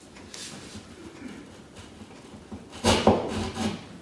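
Small screwdriver pushed and twisted into drywall through painter's tape to punch a pilot hole for a plastic anchor. There is faint rubbing at first, then a gritty scraping that lasts about a second, starting about three seconds in.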